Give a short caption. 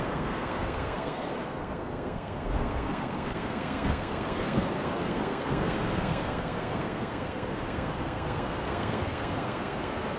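Whitewater river rapids rushing steadily.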